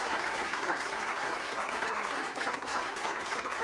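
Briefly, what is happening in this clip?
A small group of people applauding, clapping their hands.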